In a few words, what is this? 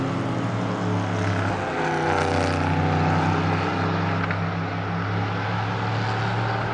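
race car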